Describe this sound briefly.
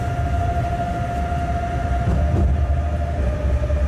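Inside the cab of a locomotive running light along the track.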